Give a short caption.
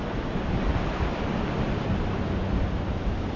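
Gulf of Mexico surf breaking and washing up a sand beach in a steady wash, with wind buffeting the microphone in a gusty low rumble.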